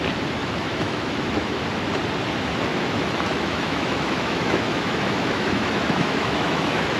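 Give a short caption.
Rushing water of a rocky brook, a steady hiss that grows gradually louder.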